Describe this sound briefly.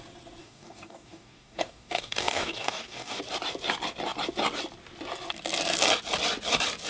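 Walnuts being ground by hand in an unglazed clay bowl: a dry, gritty rubbing and scraping of nut against clay in quick strokes. It comes in several bouts separated by short pauses.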